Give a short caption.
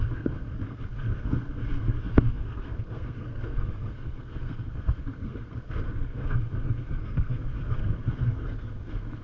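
Low rumbling wind noise and jostling on the microphone of a GoPro Hero 3 worn by a rider on a walking horse, with a few sharp clicks.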